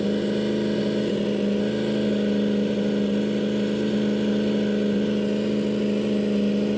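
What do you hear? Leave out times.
Yamaha YZR-M1 MotoGP bike's 800 cc inline-four racing engine held at steady high revs.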